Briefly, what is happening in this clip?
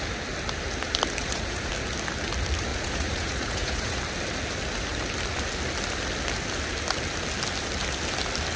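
Light rain falling on river water and the bank, a steady even hiss.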